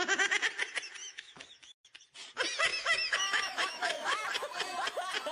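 People laughing hard in quick, high-pitched bursts. The laughter breaks off briefly about one and a half seconds in, then carries on.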